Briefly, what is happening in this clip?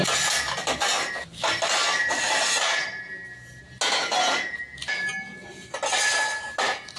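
Metal objects clattering and clinking in several irregular bursts.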